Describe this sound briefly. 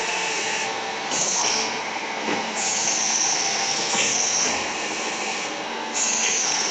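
An MM600 terrazzo floor tile making machine running, a loud steady din of machinery. Several short high-pitched squeals fall in pitch over it.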